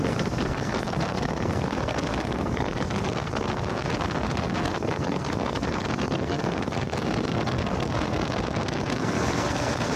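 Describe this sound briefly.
Motorboat engine running steadily at speed.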